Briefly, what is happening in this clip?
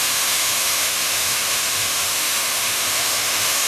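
Chunks of beef searing in hot oil and caramelized sugar in a caldero, a loud steady sizzle. Steam is rising as the meat gives off its water.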